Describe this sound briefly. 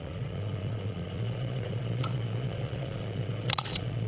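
Jeep Cherokee XJ engine running as the Jeep crawls off-road, heard from under the vehicle, its note stepping up and down in pitch as the throttle changes.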